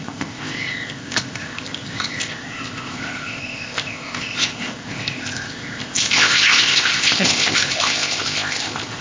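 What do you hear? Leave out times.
Water from a kitchen tap splashing into a plastic bowl of garlic chive stems as they are washed by hand.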